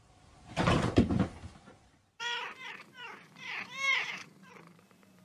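A flat-faced, long-haired Persian-type cat meowing in a quick run of five or six short, arching meows. They come about two seconds in, after a second-long burst of rough noise about half a second in.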